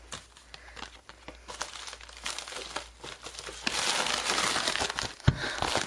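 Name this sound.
paper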